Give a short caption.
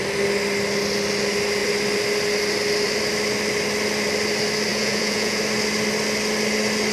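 Countertop blender motor running at a steady high speed, puréeing a thick tomato and tortilla sauce.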